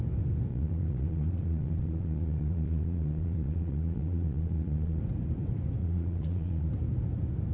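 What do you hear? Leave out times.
Steady low rumble of jet engines and rushing air heard inside an airliner cabin, climbing after takeoff.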